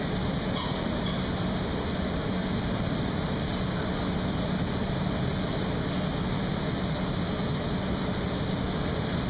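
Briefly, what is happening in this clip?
Steady noise of a glassworks floor: the gas-fired furnaces (glory holes) that keep the crystal at working heat, and machinery running, with a constant low hum.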